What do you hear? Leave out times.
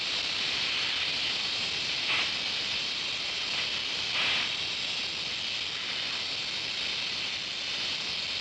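Oxy-acetylene welding torch flame hissing steadily while a fillet weld is run along a steel T-joint, with a couple of faint pops.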